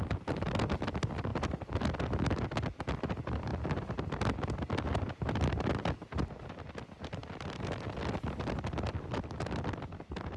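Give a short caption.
Wind buffeting the microphone from the open window of a moving passenger train, with the train's running noise underneath.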